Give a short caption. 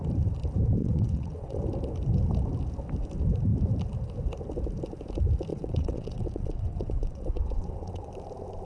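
Muffled water movement recorded underwater.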